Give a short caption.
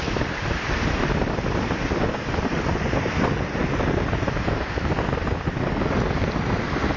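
Small sea waves washing and breaking around a microphone held just above the water, with wind buffeting the microphone.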